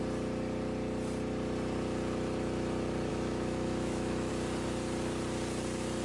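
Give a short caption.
Pressure washer running steadily at a constant pitch.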